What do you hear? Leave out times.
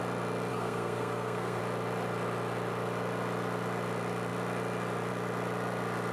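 Briggs & Stratton P3000 inverter generator running steadily at its regular engine speed with eco mode off, a constant even drone. Close by it measures about 75 decibels.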